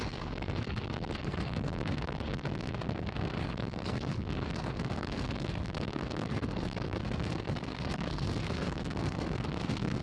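Steady wind noise on the microphone of a motorcycle riding at highway speed, over the bike's road and engine noise.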